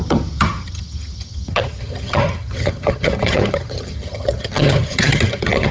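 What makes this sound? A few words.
power tool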